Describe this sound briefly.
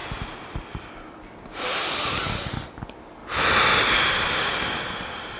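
A man's slow, deep breathing: three long breaths, each trailing off. It is the controlled recovery breathing after holding a long note on the saxophone, in through the nose and out through the mouth.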